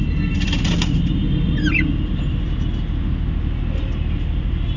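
Steady low rumble of background noise, with a brief clatter about half a second in and a short high squeak about one and a half seconds in.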